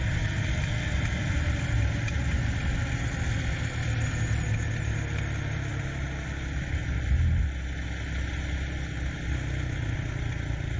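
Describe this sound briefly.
Three-wheeled ATC engine running steadily while riding, with heavy low rumble throughout.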